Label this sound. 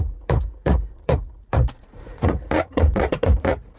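axe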